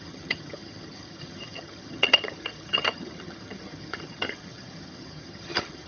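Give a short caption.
About ten light, uneven clinks and taps of metal dishware.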